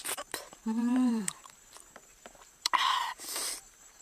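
Close-up eating sounds of a person chewing raw honeycomb: wet mouth clicks and smacks throughout. A short hummed "mmm" with a falling pitch comes about a second in, and a hissy slurp or suck about three seconds in.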